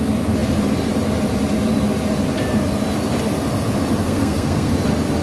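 Steady low roar of a commercial kitchen's gas range and equipment running, unbroken throughout.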